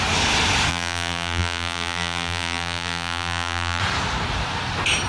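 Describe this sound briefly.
Steady hiss of rain and wet snow falling.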